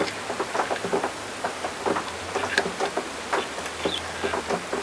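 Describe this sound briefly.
Irregular light clicks, taps and rustles of insulated hook-up wires and a small coil being handled on a wooden board.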